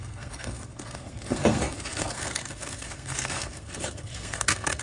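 Nylon wheel cover on a motorcycle's rear wheel crinkling and rustling as hands pull at it to take it off, in irregular crackles with a louder rustle about one and a half seconds in.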